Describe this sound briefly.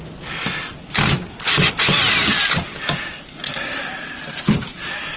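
Cordless drill backing screws out of a desk-fan motor's housing in short runs.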